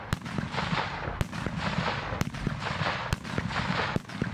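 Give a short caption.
Daytime fireworks: aerial shells bursting in a string of loud bangs, each trailing off in an echo.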